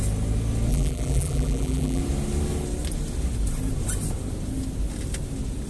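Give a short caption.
Car driving on a wet city street, heard from inside the cabin: steady low engine hum with tyre noise from the wet road.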